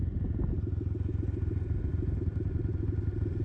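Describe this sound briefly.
Apollo dirt bike's small single-cylinder engine running while being ridden, its pitch rising and falling a little with the throttle.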